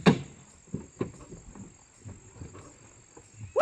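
A pickup truck's door clicks open sharply, followed by a few soft thumps and faint footsteps on grass as a man climbs out and walks round the truck. Near the end he whoops.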